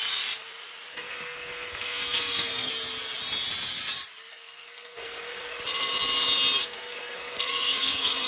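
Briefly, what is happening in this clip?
Bosch GWS 060 angle grinder running with a thin cut-off disc, cutting through the metal wall of a rice cooker inner pot: a steady motor whine under the hiss of the disc biting the metal.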